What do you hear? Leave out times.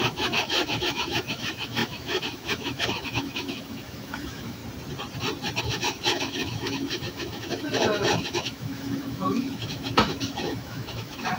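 Black felt-tip marker scratching on paper, faint, in clusters of quick short strokes as small shapes are filled in. One sharp tick comes late on.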